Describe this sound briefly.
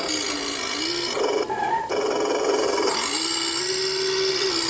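Electric drive motor and gearbox of an HG P402 RC crawler truck whining.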